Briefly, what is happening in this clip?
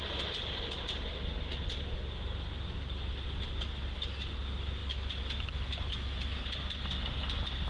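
The engine of a 5-inch gauge Maxitrak Planet model locomotive runs steadily as the loco laps the track.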